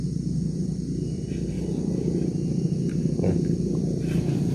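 A steady low rumble, with a few faint clicks about three and a half and four and a half seconds in.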